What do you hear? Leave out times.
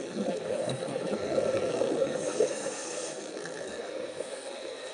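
Scuba diver's breathing heard underwater through the camera housing.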